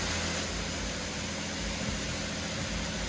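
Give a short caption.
Washworld Razor touchless car wash spraying high-pressure water over a car: a steady hiss of water jets over the low, even hum of the wash's pump motors.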